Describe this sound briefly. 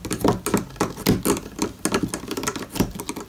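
Plastic clicking and tapping of a Rainbow Loom hook against the loom's plastic pegs as rubber-band loops are lifted off the loom.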